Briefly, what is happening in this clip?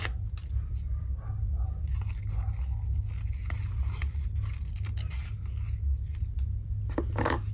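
Small scissors snipping paper, many short irregular cuts while trimming closely around a printed cut-out, over a steady low hum.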